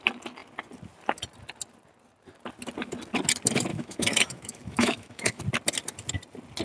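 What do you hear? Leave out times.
Carrera Hellcat hardtail mountain bike clattering and rattling as it is ridden over rough trail, a dense irregular jangle of jolts and knocks.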